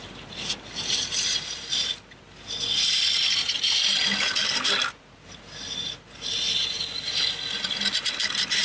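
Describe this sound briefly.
Bowl gouge cutting a square blank of green, wet maple spinning on a wood lathe.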